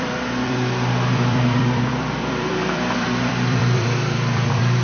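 A steady low mechanical hum, like a motor or engine running, holding one low pitch.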